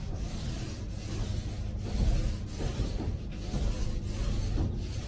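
Top coat of paint being spread over a countertop in steady back-and-forth rubbing strokes, about three strokes every two seconds.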